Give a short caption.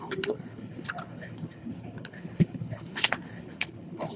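Hands handling trading cards, packs and boxes on a tabletop: irregular light clicks, taps and short rustles.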